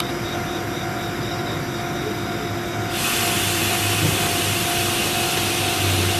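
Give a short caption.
Steady electrical hum of a stationary train.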